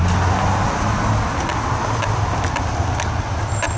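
Footsteps walking outdoors, sharp steps about two a second, over a steady rush of background noise.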